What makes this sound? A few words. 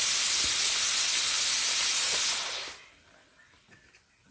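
slurping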